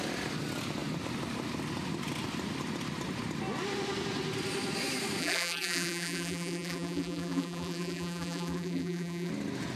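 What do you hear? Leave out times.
Several motorcycle engines running at low speed in a slow group ride, a steady rumble.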